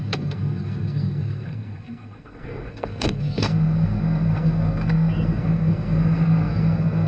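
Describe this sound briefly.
John Deere tractor's diesel engine running steadily, heard from inside the cab.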